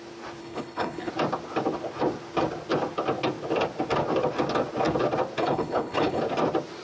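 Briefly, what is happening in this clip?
Ratchet wrench clicking in quick, irregular runs as it turns the nut on a dryer drum roller's shaft, mixed with small metal knocks of the tool on the fitting.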